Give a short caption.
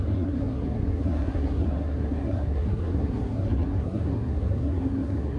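Volvo B7TL double-decker bus heard from on board, its Volvo D7C straight-six diesel and cooling fans running: a steady low rumble with a steady hum over it, neither rising nor falling.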